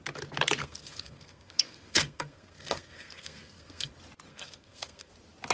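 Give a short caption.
Hands pressing and squishing slime, giving a quick run of sharp pops and clicks as trapped air bursts.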